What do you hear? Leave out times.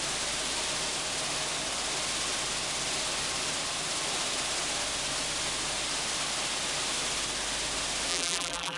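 Sunflower seed hulling machine running: a loud, steady, even noise with a faint hum and a low rumble underneath, unchanging throughout.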